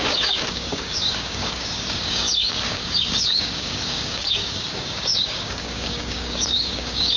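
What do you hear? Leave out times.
A light propeller plane's engine running loud.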